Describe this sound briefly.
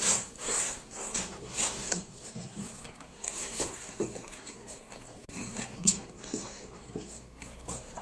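A person chewing a mouthful of skin curry with rice, eaten by hand: faint, irregular clicks and smacks of the mouth working on the food.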